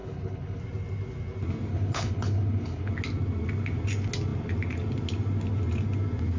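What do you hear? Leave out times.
Eggs being beaten quickly in a wooden bowl.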